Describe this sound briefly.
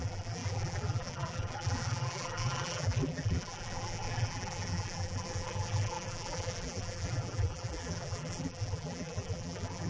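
Small motorcycle engine running steadily while riding along a street.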